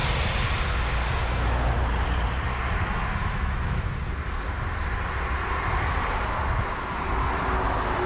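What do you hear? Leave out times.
Steady wind rumble on the microphone of a camera moving along a roadside, with cars passing on the road.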